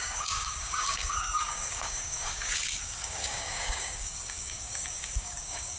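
A bird calls once, a wavering call lasting about a second near the start, over faint open-air ambience with a few short sharp clicks.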